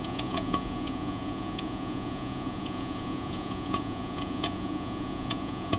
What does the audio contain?
extractor fan
A recording of my bathroom ventilation fan shutters clicking in the breeze. The fan is not on so you can hear birds in the distance, and the wind in the tube-shaped fan chamber. When the wind blows it catches the plastic shutters and they rattle and click. Recorded very close to the fan with two dynamic microphones, there is virtually no bathroom ambience detectable.
I'd be intrerested to know what this could be used for!
birds, shutter, ventilator, wind